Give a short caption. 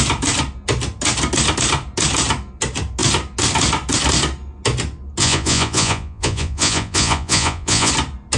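Silver-Reed Seventy manual portable typewriter being typed on.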